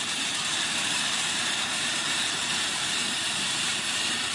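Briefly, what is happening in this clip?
Hyundai 225 LC crawler excavator's diesel engine running steadily while it works.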